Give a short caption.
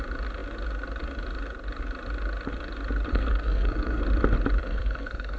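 Mountain bike rolling over a rough grassy and gravel dune track.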